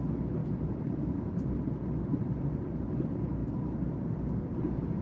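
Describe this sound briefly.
Steady cabin noise of a Boeing 737 MAX 8 at cruise: the low rumble of airflow and its CFM LEAP-1B engines, with a faint steady hum.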